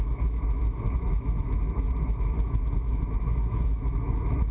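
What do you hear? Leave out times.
Steady wind and road noise buffeting a road bike's handlebar-mounted camera microphone while riding on pavement: a deep, unbroken rumble with a constant rush above it.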